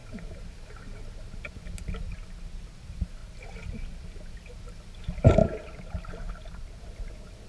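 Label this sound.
manatee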